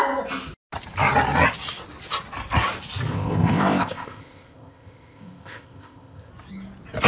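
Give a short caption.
Dogs barking and whining: a string of separate calls with short gaps between them.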